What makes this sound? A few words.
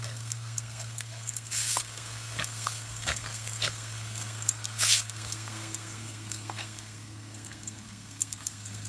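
dog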